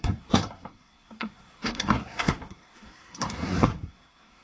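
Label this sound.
air wrench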